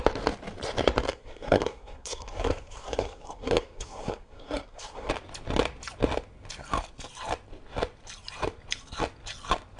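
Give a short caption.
Clear ice cubes being bitten and chewed close up: a fast, unbroken run of crunches as the ice cracks and breaks between the teeth.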